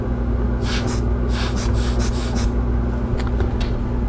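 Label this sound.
scraping tool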